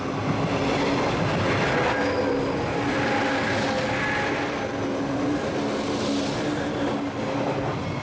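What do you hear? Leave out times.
JR 103 series electric train passing close by with a steady hum.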